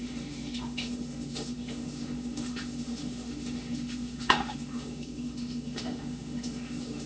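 A bowl being handled on a table: scattered light clicks and one sharp clink about four and a half seconds in, over a steady low hum.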